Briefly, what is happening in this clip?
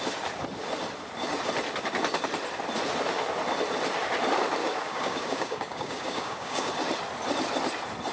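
Indian Railways passenger coaches passing at speed close by, their steel wheels clattering rhythmically over the rail joints amid a steady rushing roar.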